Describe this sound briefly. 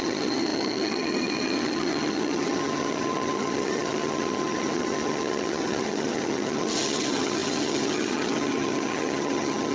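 Nagoya Municipal Subway Tsurumai Line train at the station platform, a steady loud rumble throughout.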